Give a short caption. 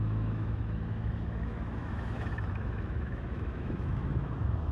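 Motorcycle engine running at road speed under steady wind and road rush.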